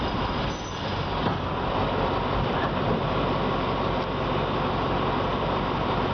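Train rolling slowly along the track, heard from a carriage window: a steady rumble and hiss of the running train with a low engine hum underneath.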